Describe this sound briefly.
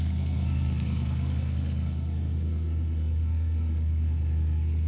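Hot rod engine in a 1926 Ford Model T truck idling steadily, with a low even rumble.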